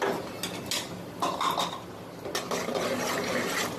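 Steel slotted ladle clinking and scraping against the inside of an aluminium pressure cooker while cashews are stirred and fried in hot oil and ghee: a few sharp clinks, then a steadier stirring and frying sound near the end.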